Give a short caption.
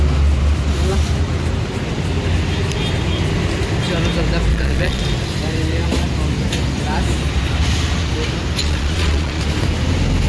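Street traffic noise: a steady low rumble of passing vehicles with the faint voices of people nearby.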